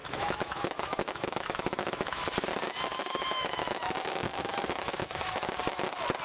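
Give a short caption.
Aerial fireworks bursting in quick succession, a dense run of bangs and crackling stars.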